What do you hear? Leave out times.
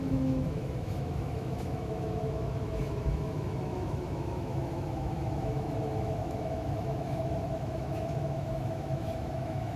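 MTR East Rail Line R-Train electric multiple unit braking along a station platform.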